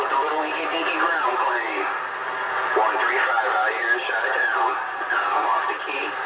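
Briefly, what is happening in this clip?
Distant CB radio skip voices coming through the receiver's speaker: thin, band-limited talk that is too garbled to make out, with faint steady whistle tones under it.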